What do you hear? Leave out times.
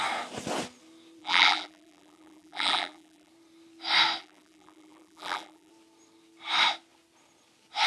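Short, forceful exhales through the mouth, one on each swing of a standing spinal twist, the air squeezed out on each turn.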